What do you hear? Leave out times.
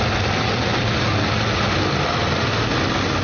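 Engines of several demolition derby cars running at once, a steady unbroken mechanical din with no distinct crashes.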